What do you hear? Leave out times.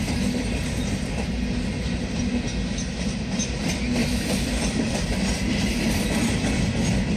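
A freight train of loaded steel-coil cars rolls past at close range with a steady heavy rumble and the clack of wheels over the rails.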